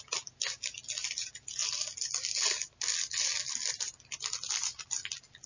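Small packaging rustled and crinkled in the hands: a steady run of irregular little crackles and scrapes.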